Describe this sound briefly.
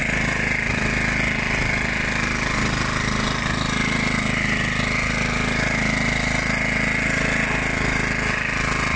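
1976 Hayterette rotary lawnmower's 3.5 hp Briggs & Stratton side-valve engine running steadily while the mower cuts grass.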